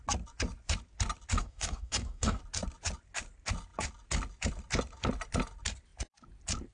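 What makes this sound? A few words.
mortar and pestle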